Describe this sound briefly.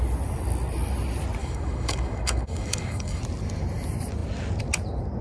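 A cast and retrieve with a baitcasting rod and reel, heard as a few sharp clicks from handling the rod and reel.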